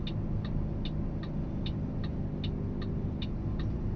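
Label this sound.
truck engine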